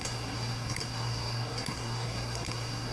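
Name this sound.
computer mouse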